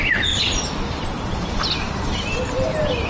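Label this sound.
bird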